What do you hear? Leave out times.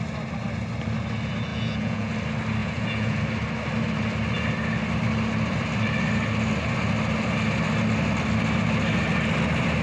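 Swaraj 8100 combine harvester running under load as it cuts wheat: a steady diesel engine hum with the rush of the header and threshing gear.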